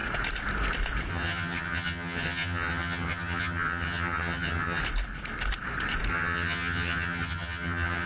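A horse's hoofbeats on a wet track under a steady rumble of wind buffeting the helmet camera, with many small clicks and rattles of tack throughout.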